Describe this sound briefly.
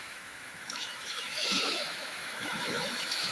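Small sea waves washing up over a pebble shore, the foam hissing as each one spreads and draws back.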